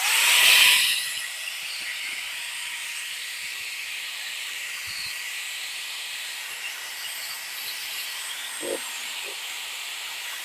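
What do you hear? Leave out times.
Corded electric drill spinning a sanding pad against a plastic headlight lens during wet sanding: a steady motor whine with the hiss of the pad on the lens.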